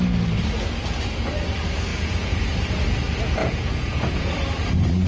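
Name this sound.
engine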